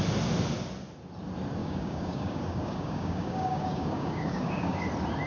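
Tram running close by, a steady low rumble that cuts off about half a second in. It gives way to quieter street ambience with a tram in the distance and a few short high chirps.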